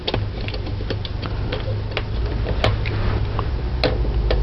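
Light scattered clicks and ticks of wires being pressed into the metal clips of a 66 punch-down block and snapped down with an impact punch-down tool, with two sharper clicks about three and four seconds in, over a low steady hum.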